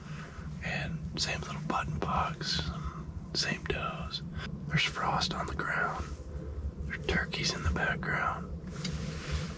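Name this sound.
cardinal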